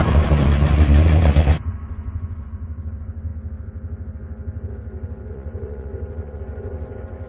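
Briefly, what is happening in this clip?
Rally car engine revving loudly.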